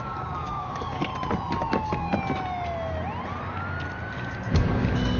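Fire engine siren wailing: one slow fall in pitch, then a quicker rise back up, over a run of sharp clicks. A low steady rumble joins near the end.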